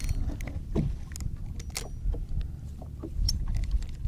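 Spinning reel and jigging rod being handled, with scattered irregular clicks and ticks from the reel over a steady low rumble.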